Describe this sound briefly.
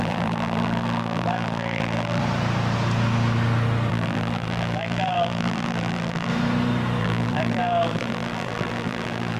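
A steady low mechanical hum, like an idling engine, runs throughout, with short distant voice calls breaking in now and then.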